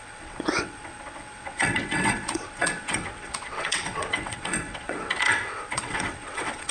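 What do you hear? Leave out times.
Irregular small metal clicks, taps and clinks as a disc brake caliper, its mounting bolt and washers are handled and fitted against the caliper bracket by hand.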